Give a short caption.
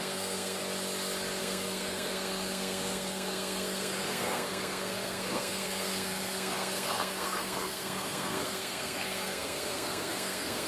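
A steady motor hum with a constant, even hiss over it, unchanging throughout.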